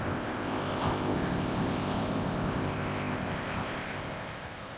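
Ocean surf washing up onto a sandy beach, an even rush of water that swells about two seconds in and then slowly fades, with some wind on the microphone.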